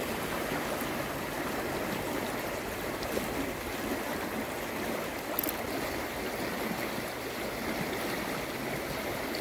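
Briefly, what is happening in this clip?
A fast, rocky river rushing steadily over stones.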